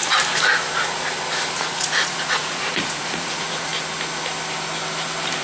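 Small dog playing with a ball at a person's legs: a scatter of short, sharp clicks and taps, the loudest two about half a second in.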